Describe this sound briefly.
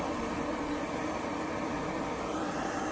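Handheld butane torch flame rushing steadily as it is played onto charcoal briquettes to light them.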